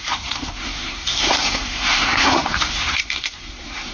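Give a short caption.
Rustling and scattered clicks from clothing and a canvas shoulder bag being handled close to the microphone.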